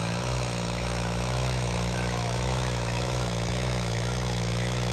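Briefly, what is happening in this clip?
New Holland 3630 four-cylinder diesel tractor engine running hard while pulling a load through soil. It is a loud, continuous drone whose pitch wavers slightly.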